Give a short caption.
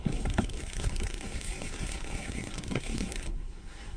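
Line-counter trolling reel being cranked, winding in lead-core line against a hooked fish, with a low steady whirring and a few sharp clicks.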